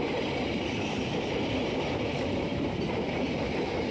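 KAI passenger coaches rolling past close by, their steel wheels on the rails making a steady, loud rumble.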